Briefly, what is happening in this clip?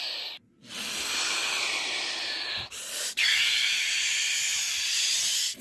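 Rocket-launch whoosh for a toy spaceship's lift-off.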